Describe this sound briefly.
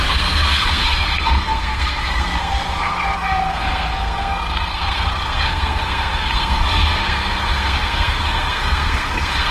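Go-kart engine running at speed under the driver, heard from on board, with a steady low rumble underneath.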